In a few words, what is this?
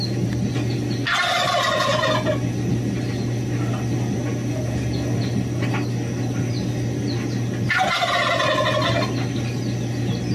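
turkey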